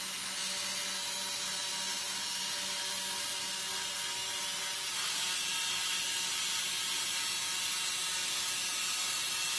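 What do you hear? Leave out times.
Gakken Digirobot 01 line-drawing robot kit running on batteries: its motor-driven gearboxes give a steady mechanical hum as it drives a pen across paper.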